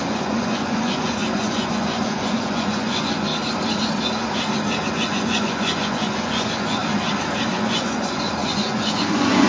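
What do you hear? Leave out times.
Japanese kitchen knife sharpened on a whetstone: the steel edge scraped back and forth across the stone in repeated gritty strokes.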